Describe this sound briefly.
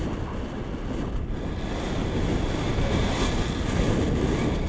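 Wind buffeting the microphone of a camera on a tandem paraglider in flight: a continuous, gusty low rushing.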